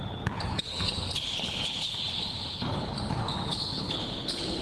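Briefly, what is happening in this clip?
A basketball dribbled repeatedly on a hard indoor court floor, with short high squeaks of sneakers on the floor at several points as the players move.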